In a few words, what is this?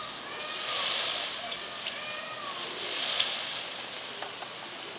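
peacock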